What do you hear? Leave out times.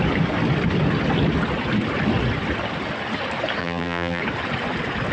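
A small, shallow stream running over rocks: a steady, continuous rush of water.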